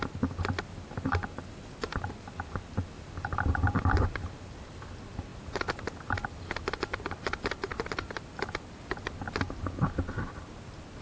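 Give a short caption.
Footsteps of hikers on a wooden plank path and the leaf litter and twigs around it: irregular clicks, taps and crunches.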